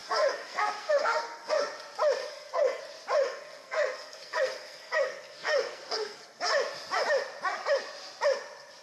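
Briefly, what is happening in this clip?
Hog-hunting dog barking steadily at a bayed hog.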